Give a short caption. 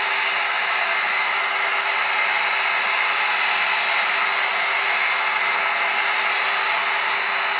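Electric heat gun running steadily, a constant rush of blown air with a steady motor hum, heat-shrinking a plastic wrap onto a battery cell.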